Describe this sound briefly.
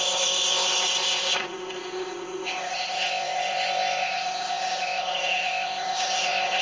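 Table-mounted router cutting a circle through a pine board on a pivot jig, its high motor whine loaded by rough cutting noise.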